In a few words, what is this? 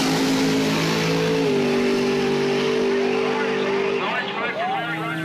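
race car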